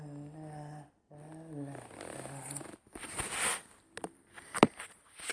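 A woman's voice holding long sung or hummed notes without words, then a loud breathy exhale about three seconds in, followed by a few sharp clicks.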